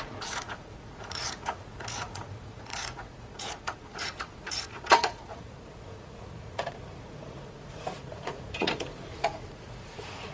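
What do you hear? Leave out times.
A ratchet clicking in short bursts as the bolts of a motorcycle's radiator guard are undone.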